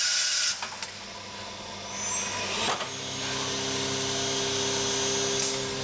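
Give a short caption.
Toyosk TSDT30 CNC drilling machine humming steadily with its motors running.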